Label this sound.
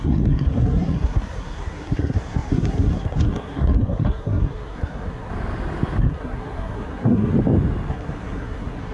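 train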